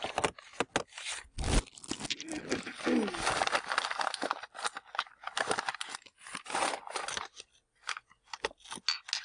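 Crumpled paper packing being handled and rummaged, giving an irregular crinkling and rustling with sharp crackles. It thins out to a few scattered crackles near the end.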